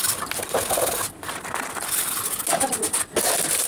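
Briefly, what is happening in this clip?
Kitchen handling sounds: scattered clicks, knocks and scrapes of hands working with a plastic bag and utensils at a counter.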